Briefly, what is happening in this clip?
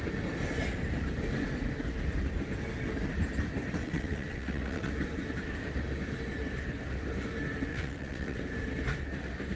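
Freight train of railroad tank cars rolling past close by, wheels clacking over the rail joints, with a thin steady whine from the wheels on the rail.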